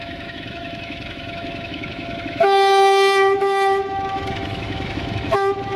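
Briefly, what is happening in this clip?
ND2 diesel-electric locomotive approaching with a steady engine hum.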